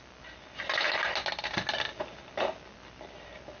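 A spray paint can being shaken, its mixing ball rattling rapidly for about a second and a half, followed by a couple of single knocks.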